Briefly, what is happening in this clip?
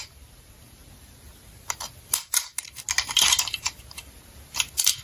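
Toy vehicles being handled in and around a cardboard box: scattered clicks and light clattering of small plastic and die-cast toys.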